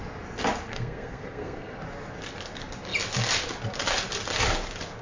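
Foil trading-card pack wrapper being handled and torn open by hand: a single tap about half a second in, then a run of crinkling rustles, the loudest near the end.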